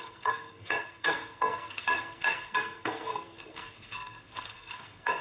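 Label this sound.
spatula and pan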